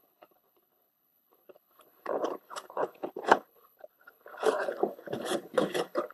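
Packaging being handled while a diamond grinding wheel is unpacked: quiet at first, then irregular rustling and scraping that starts about two seconds in and grows busier in the last two seconds.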